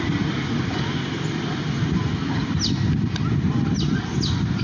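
Outdoor ambience: a steady low rumble, with quick, high, downward-sweeping animal chirps starting about three seconds in and coming more often near the end.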